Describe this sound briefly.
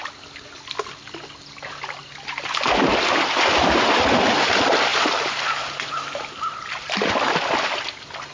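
A dog wading and splashing in a shallow creek, with water sloshing in loud spells.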